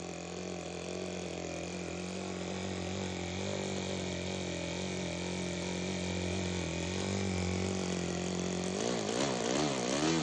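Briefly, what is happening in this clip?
Toyan FS-L200 two-cylinder four-stroke nitro model engine running while its carburettor is being tuned.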